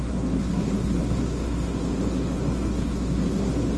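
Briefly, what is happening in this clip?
Wood-Mizer band sawmill's engine running steadily at an even pitch.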